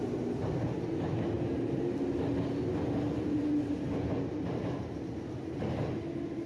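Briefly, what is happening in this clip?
Tsurumai Line subway train pulling out and accelerating.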